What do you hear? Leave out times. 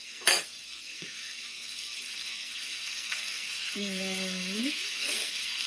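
Minced garlic sizzling in melted butter and olive oil in a frying pan, with a utensil tapping and scraping the pan as it is stirred.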